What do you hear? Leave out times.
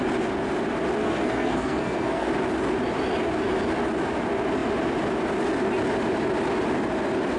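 Yokohama Municipal Subway 3000A-series train heard from inside the car, running with a steady rumble and motor hum.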